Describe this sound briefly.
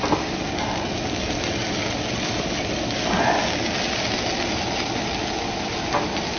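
Lard-smeared tortillas filled with cheese sizzling steadily on a hot comal.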